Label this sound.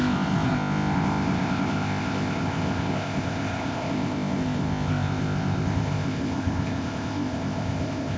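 combine harvester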